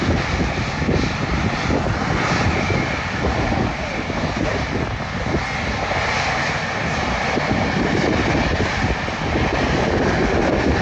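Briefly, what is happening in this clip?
An airliner's engines running loud and steady, with a rough, crackling texture in the low end.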